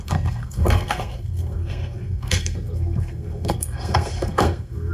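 Dog gnawing and chewing an air-dried, hair-on whole pig foot, with irregular crunches and chewing clicks. Two sharper cracks come about two and a half seconds in and again about four and a half seconds in.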